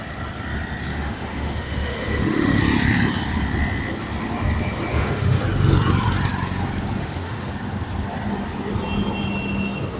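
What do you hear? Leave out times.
Road traffic passing on a bridge: motor vehicles, among them three-wheeled auto-rickshaws and a truck, go by one after another over a steady traffic hum.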